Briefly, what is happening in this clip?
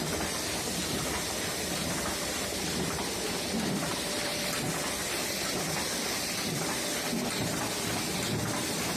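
A single-colour Roland Miehle Parva offset printing press running steadily as it prints sheets of board, a dense, even mechanical noise.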